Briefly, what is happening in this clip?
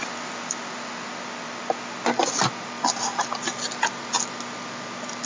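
Shrink-wrapped cardboard hobby boxes of trading cards handled and turned over by hand.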